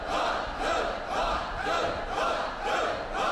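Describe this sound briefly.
Group of men chanting in unison in Sikh kirtan simran.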